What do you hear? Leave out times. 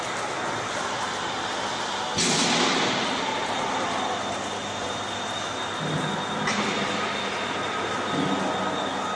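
Metal fabrication plant noise.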